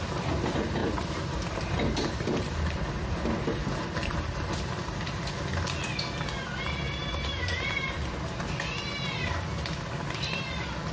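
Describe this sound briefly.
Egg omelet frying in hot oil in a small pot, a steady sizzle.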